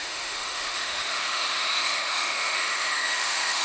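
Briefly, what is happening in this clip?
Airbus A330-900 airliner's Rolls-Royce Trent 7000 turbofans on final approach.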